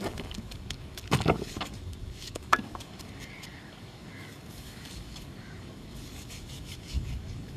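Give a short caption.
Knife chopping pineapple on a wooden cutting board.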